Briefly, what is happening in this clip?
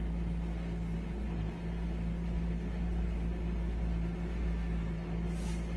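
A steady low hum or drone.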